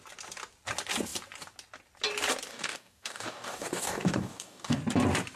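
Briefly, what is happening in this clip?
Plastic wrapping crinkling and a cardboard box rustling as plastic-wrapped metal TV wall-mount brackets are lifted out and handled, with a few knocks as the brackets are set down on a wooden workbench.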